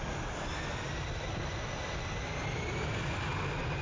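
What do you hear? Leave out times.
Twin turbofan engines of an Airbus A320-family airliner spooling up to take-off thrust.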